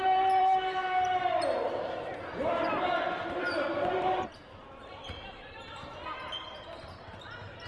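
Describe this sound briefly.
A basketball being dribbled on a hardwood gym floor during a game, with spectators' voices carrying in the large gym.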